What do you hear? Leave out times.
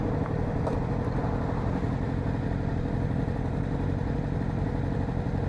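KTM 990 Super Duke's V-twin idling steadily while stopped.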